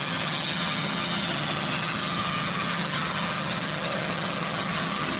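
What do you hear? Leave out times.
Kubota tractor's diesel engine running steadily while pulling a rotary tiller through flooded paddy mud.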